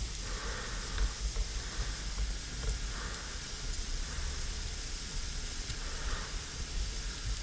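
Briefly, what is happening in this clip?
Burning firewood and embers in a fireplace hissing and sizzling, the hiss swelling now and then.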